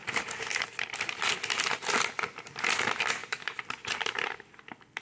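Crinkling and rustling of the plastic MRE flameless ration heater bag and the food pouch inside it as they are handled. It is a run of quick rustles that dies down near the end.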